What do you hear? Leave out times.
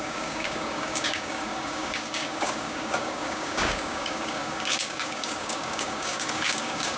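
Crackling and clicking of thin plastic packaging as Japanese cream-stew roux blocks are handled and worked out of their trays, in scattered sharp snaps. A steady hum runs underneath.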